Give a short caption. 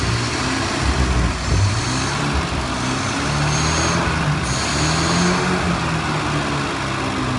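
1949 Packard's straight-eight flathead engine.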